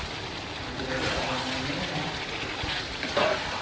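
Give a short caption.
Beef liver simmering and sizzling in a thick sweet soy-sauce gravy in a pan, stirred with a spoon.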